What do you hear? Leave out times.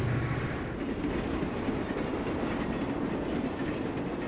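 Diesel freight train running past.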